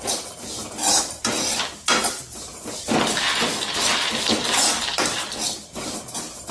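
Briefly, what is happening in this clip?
A spatula scraping and knocking against a kadhai in irregular strokes, working through dry-roasted black sesame seeds.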